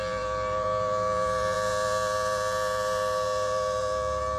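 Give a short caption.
Federal Signal B-Series Thunderbolt 1000T outdoor warning siren sounding its full alert, a steady two-note chord that holds its pitch.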